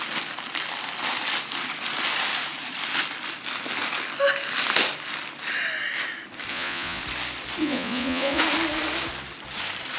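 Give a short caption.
A plastic poly mailer bag being torn open and crumpled by hand, with dense crinkling and crackling of the plastic as the wrapped items are pulled out.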